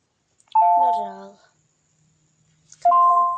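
A doorbell-like chime sounds twice, about two seconds apart. Each ring is a short, steady two-note tone that fades away.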